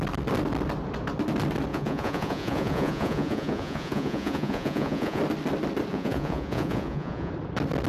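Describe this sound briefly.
Fireworks finale.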